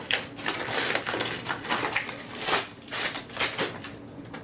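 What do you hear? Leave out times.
Brown paper wrapping being torn and crumpled off a package, crinkling and rustling in irregular bursts.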